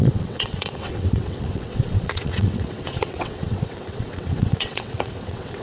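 A metal ladle clinking and scraping against a wok as it stirs and ladles crabs simmering in coconut milk: about a dozen sharp, irregular clicks over a low, uneven rumble.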